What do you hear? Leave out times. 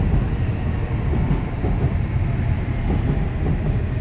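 Tōkaidō Shinkansen bullet train pulling into the station and rolling past close by, a steady rumble of wheels and running gear on the rails.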